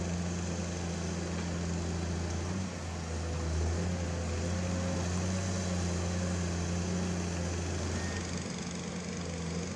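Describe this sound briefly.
Komatsu PC210 excavator's six-cylinder diesel engine running steadily while it digs.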